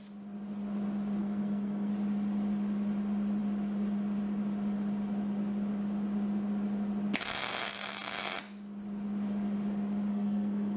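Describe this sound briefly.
Hobart 210 MVP MIG welder laying tack welds on steel.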